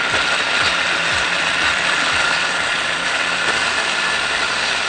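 Countertop blender motor running steadily, grinding ginger, onion and garlic into a paste.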